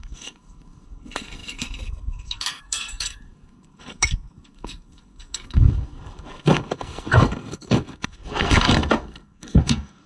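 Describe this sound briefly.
Gear being packed up: zips pulled on canvas and rooftop bags.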